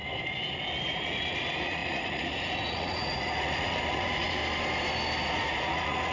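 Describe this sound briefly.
Jet engines of a large military transport aircraft taxiing: a steady loud roar with a high whine over it that slowly shifts in pitch.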